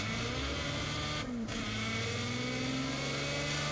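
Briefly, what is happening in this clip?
Turbocharged Honda B-series VTEC four-cylinder in a front-wheel-drive drag Civic at full throttle, heard from inside the cabin. The engine climbs steadily in pitch through the gears.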